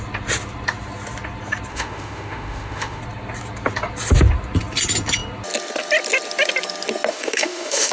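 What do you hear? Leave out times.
Parts of a Makita GA9010C angle grinder clicking and knocking as the gear housing is fitted back onto the motor housing.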